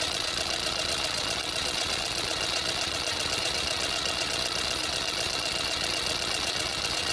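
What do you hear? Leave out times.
Sewing machine running steadily at speed, a fast, even stitching clatter without pause.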